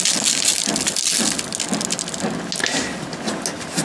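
Barbecue rub being shaken from a plastic shaker bottle: a dry, irregular rattle of granules in quick clicks, thickest about a second in.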